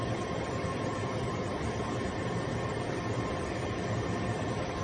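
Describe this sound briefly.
Hydraulic metal-chip briquetting press running: the steady hum of its hydraulic pump motor, with constant tones.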